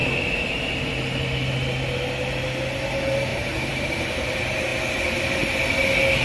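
HŽPP class 6112 electric multiple unit rolling slowly past, its traction equipment giving a steady electric whine with a mid tone that slowly rises in pitch and a low hum. The high part of the whine dips in the middle and swells again near the end.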